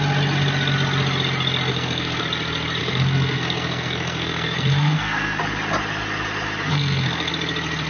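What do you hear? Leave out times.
John Deere 5050 D tractor's diesel engine running under throttle.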